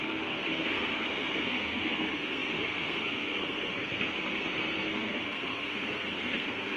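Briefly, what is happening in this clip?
JCB and Tata Hitachi excavators working in deep mud: loud, steady diesel engine and hydraulic noise with a steady whine.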